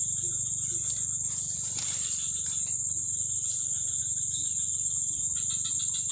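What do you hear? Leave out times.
A steady, continuous high-pitched chorus of insects trilling, with a low steady rumble underneath.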